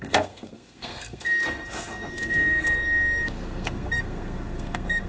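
A car door is opened and shut with a couple of clunks. A steady warning chime sounds for about two seconds, then the four-wheel drive's engine starts and settles into a steady idle. Two short chimes come near the end.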